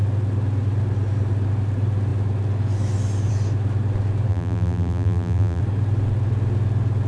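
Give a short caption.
Steady low hum over a faint hiss.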